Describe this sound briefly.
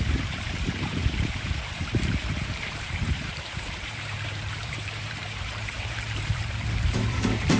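Small rock waterfall splashing and trickling steadily into a backyard koi pond.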